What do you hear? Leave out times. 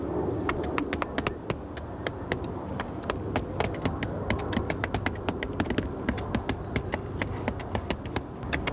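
Hammers tapping in hinoki cypress bark roofing.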